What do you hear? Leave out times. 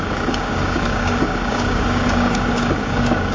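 Steady machinery drone of a concrete pour: a concrete pump's engine running under the hum of concrete poker vibrators, with a steady tone that drops out briefly a few times and scattered faint ticks.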